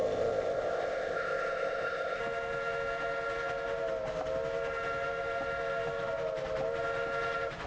Steam Train Climbs to Torpantau - Brecon Mountain Railway, Merthyr Tydfil, Wales, UK
A ride on the preserved narrow steam train as it climbs up to the lonely station at Torpantau in The Brecon Beacons National Park. Recorded with a Sound Device Mix Pre 3 and 2 Senhheiser MKH 8020s while standing on the front observation platform of the first coach immediately behind the engine.
Cymru / Wales, United Kingdom, 16 July 2019